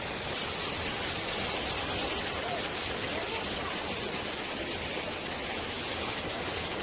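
Waterfall pouring down a narrow rock chute into a pool, a steady even rush of water.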